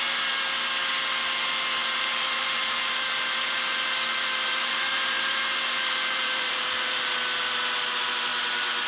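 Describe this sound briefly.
Corded angle grinder with a flap disc running continuously, grinding the edge of a small sheet-metal patch to shape: a steady motor whine over the hiss of the disc on the steel.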